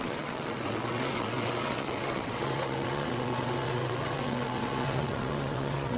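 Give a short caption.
Riding lawn tractor's engine running under load, its mower deck chopping through dense tall grass with a steady rushing noise.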